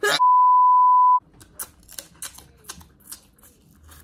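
A short burst, then a steady high censor bleep about a second long, edited in with all other sound muted under it. After it come many small wet clicks and cracks of seafood being eaten: crab shell and meat handled at the mouth and chewed.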